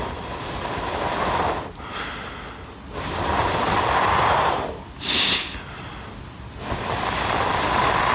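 A person blowing on a glowing friction-fire coal to feed it air: three long, steady breaths of blowing, with a short sharp breath in between the second and third.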